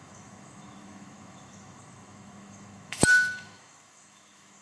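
An air rifle pellet striking the steel target once, a little over two and a half seconds in: a sharp metallic clang with a brief ring from the bell hung on a string, fading within about half a second.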